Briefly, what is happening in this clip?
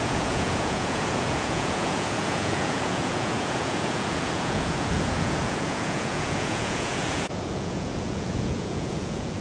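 Heavy surf: big waves breaking and washing up a stony beach in a continuous rushing noise.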